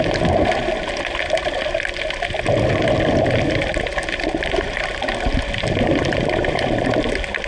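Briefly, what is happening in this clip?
Muffled underwater sound heard through a waterproof camera housing.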